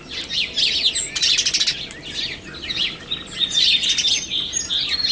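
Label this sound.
songbird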